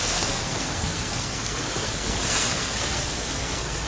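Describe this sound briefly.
Small sea waves washing and splashing against the boulders of a harbour breakwater.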